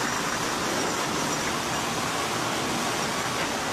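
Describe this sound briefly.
Steady hissing and clattering noise of a bottling line's machinery, with stretches of rapid ticking and clinking.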